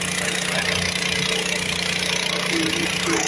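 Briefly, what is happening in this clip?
John Deere garden tractor engine running steadily under heavy load as it drags a weight-transfer pulling sled.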